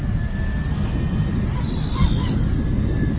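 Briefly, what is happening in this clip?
Strong wind buffeting the microphone, with the faint, wavering high whine of a distant XK K110 micro RC helicopter's brushless motor and rotors in flight.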